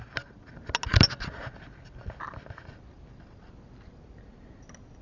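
Hand tools being handled: a ratchet and sockets clinking and clattering, with a run of sharp clicks and the loudest clatter about a second in, then only faint rustling.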